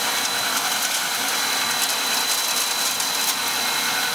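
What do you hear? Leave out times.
A two-stage plastic recycling extruder line running: a steady, even machine noise with a constant high whine over it.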